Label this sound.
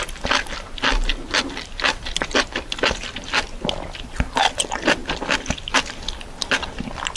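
chewing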